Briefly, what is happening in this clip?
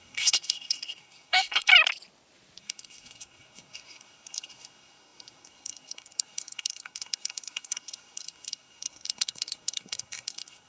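Metal hand tools clicking and clinking on bolts and metal parts, in quick runs of light clicks with a few louder clanks and scrapes, as the loose engine mounting bolts of a motorcycle are tightened.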